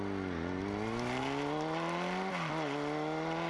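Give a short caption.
Sport motorcycle engine heard close up, accelerating hard through several gears.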